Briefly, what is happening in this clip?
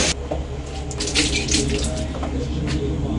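A metal spatula stirring and scraping a thick curry in a steel kadai: wet sloshing with scattered clinks and knocks of the spatula against the pan.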